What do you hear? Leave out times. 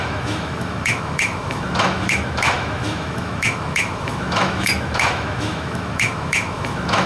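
A looped rhythm built from sharp clicks and snap-like taps.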